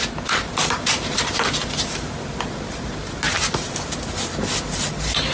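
A deck of tarot cards handled and shuffled by hand: faint, scattered flicks and clicks of card against card, with a pause of about a second and a half in the middle and softer rustling after it.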